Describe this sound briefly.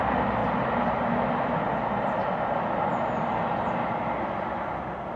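BR Standard Class 7 'Britannia' Pacific steam locomotive 70013 Oliver Cromwell and its train running at speed, the noise fading steadily away as it passes into the distance. Faint bird chirps sound above it.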